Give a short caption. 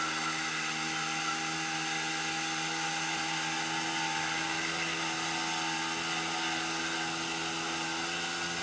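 Motorboat engine running steadily under a hiss.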